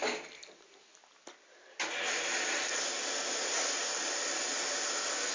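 AEG 640 front-loading washing machine starting to fill: after a couple of faint knocks, the water inlet opens suddenly about one and a half seconds in and water rushes steadily into the machine through the detergent drawer for the prewash.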